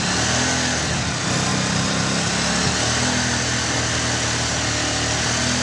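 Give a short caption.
Small single-cylinder motorcycle engine running on a makeshift bottle fuel feed.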